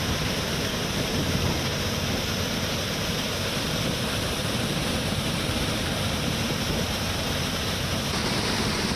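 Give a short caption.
A steady, even rushing noise from a combine harvester running.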